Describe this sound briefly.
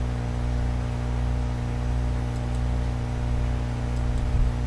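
Steady electrical mains hum, a low buzz with evenly spaced overtones, on the recording.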